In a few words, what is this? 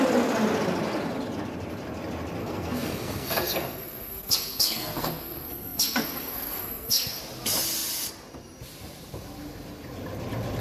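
paper machine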